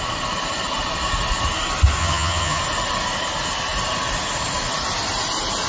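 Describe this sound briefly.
Steady hiss of escaping steam from a standing steam tank locomotive, swelling slightly over time.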